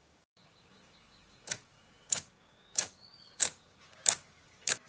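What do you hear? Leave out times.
Hands squeezing and kneading slime: sticky crackling with many sharp clicks and pops.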